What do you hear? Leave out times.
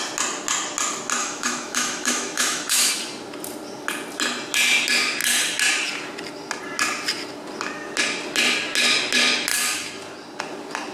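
Steady hammer blows on a steel drift set against a cylinder liner in a Perkins tractor engine's cast-iron block, driving the liner down out of its bore.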